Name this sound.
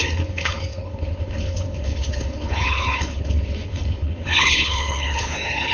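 kitten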